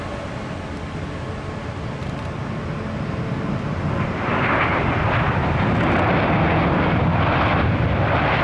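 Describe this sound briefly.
Airbus A340-600 landing, its four Rolls-Royce Trent 500 turbofans running with a steady rumble and whining tones that slide in pitch as it comes in and touches down.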